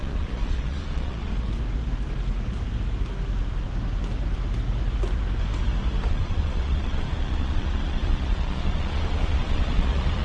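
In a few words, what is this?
traffic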